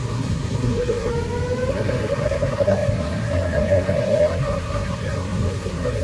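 Outdoor tornado warning siren wailing: one steady tone that dips slightly, rises slowly to a peak about halfway through, then sinks again. A steady low rumble runs underneath.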